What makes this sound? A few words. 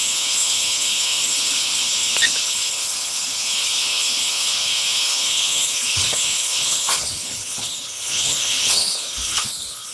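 toy drone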